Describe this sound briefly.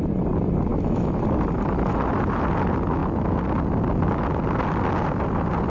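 Wind blasting the microphone while riding on a moving scooter.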